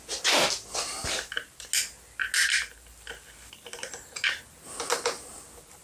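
Hands handling metal parts and a screwdriver while fitting an outboard's carburettor to its mounting bolts: a rustle, then scattered sharp clicks and taps, the loudest one and a half to two and a half seconds in and again about four and a half seconds in.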